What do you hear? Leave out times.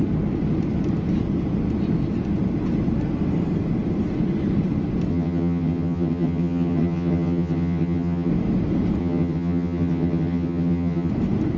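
Cabin noise inside a Boeing 737-800 during the climb after takeoff: a steady deep drone of its CFM56-7B turbofan engines and the rushing airflow, with no change in level.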